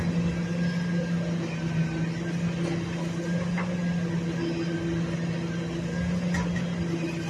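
Refuse truck running with a steady, even hum, broken by a few light knocks and clicks.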